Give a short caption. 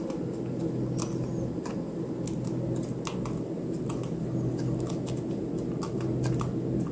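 Lutino cockatiel pecking and husking seeds from a pile of mixed birdseed.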